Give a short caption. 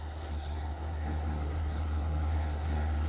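Honda Monkey mini motorcycle's single-cylinder engine running under way.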